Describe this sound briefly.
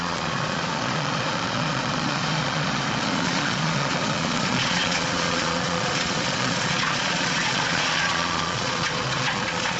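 Tractor-mounted forestry mulcher with swinging forged-steel hammers, its rotor running and shredding branches and brush into chips, over the tractor's steady engine.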